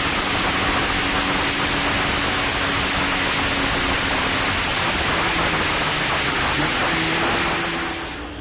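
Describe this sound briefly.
Onboard sound of a Locost race car at speed: its engine running hard under a loud rushing noise.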